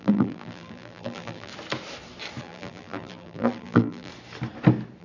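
Skar Audio subwoofer being pressed and shifted in the mounting hole of a carpeted subwoofer box, knocking several times at irregular intervals as it bottoms out against the back of the box: the driver is too deep for the enclosure.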